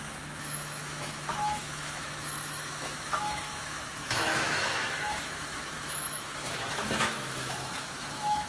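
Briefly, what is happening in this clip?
Automatic wire mesh panel machine running.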